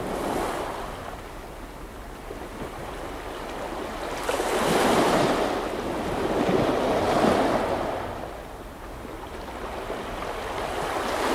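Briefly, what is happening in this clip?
Sea waves breaking on the shore.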